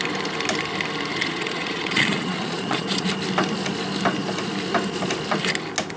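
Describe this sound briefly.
Powered jeweller's handpiece running steadily as its fine tip cuts the gold between the stones of a pavé ring, with frequent small sharp ticks of tool on metal.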